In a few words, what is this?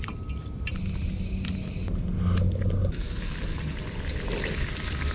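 frying pan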